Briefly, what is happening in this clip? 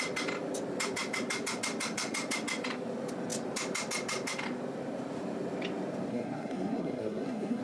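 Hand hammer striking a red-hot knife blade, forged from an old rasp, on an anvil: quick runs of blows with pauses between, some ringing.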